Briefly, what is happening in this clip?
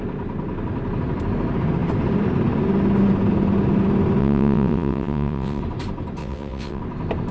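Inside a Mitsubishi Fuso Aerostar PKG-MP35UM city bus under way.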